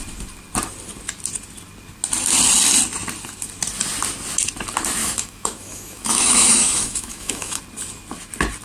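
Plastic film and packing tape on a cardboard parcel crinkling and tearing as they are cut open with a box cutter, in two bursts of about a second each a few seconds apart, with scattered clicks between.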